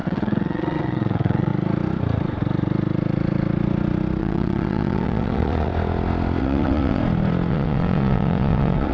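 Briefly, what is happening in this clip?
Motorcycle engine running under way on a dirt track, its note climbing and dropping several times as the throttle opens and closes, over a steady rush of wind noise.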